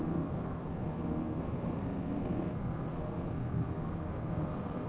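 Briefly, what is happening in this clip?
Light aircraft's piston engine and propeller droning steadily at cruise, heard from inside the cabin, with a constant low hum and no change in pitch.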